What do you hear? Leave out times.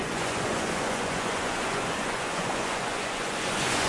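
Calm sea waves breaking and washing ashore in a continuous rush of surf that swells and falls with each wave.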